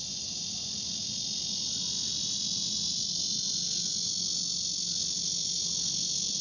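Steady, high-pitched chorus of insects, growing slightly louder, with the end of a goat's bleat at the very start.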